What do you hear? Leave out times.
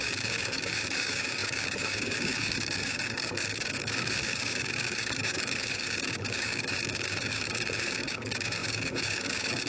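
Steady rushing road and wind noise from a bicycle riding on a paved street, picked up by a camera mounted on the bike. It holds an even level throughout.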